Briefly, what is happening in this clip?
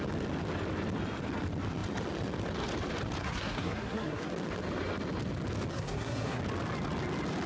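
A dense fireworks barrage: many shells bursting in quick, unbroken succession, a steady rumble of booms and crackles with no pauses.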